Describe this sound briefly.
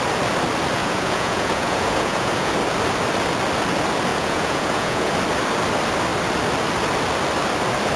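White-water rapids rushing over boulders: a loud, steady, unbroken rush of water.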